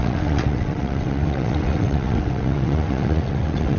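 Mercedes-Benz O-500RSD coach's diesel engine running steadily under way, a continuous low drone with road noise, heard from inside the upper deck of the double-decker.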